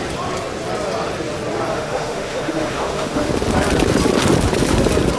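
Hoofbeats of a trotting harness horse on the dirt track, growing louder about three and a half seconds in, under faint background voices.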